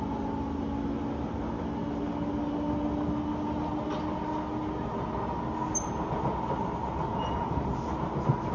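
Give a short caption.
Kawasaki C151 metro train running between stations, heard from inside the carriage: a steady rumble of wheels on the track, with a low traction-motor whine that climbs slowly in pitch.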